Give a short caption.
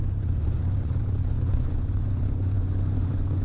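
Harley-Davidson Dyna's V-twin engine running steadily under way, over a constant rush of wind and road noise.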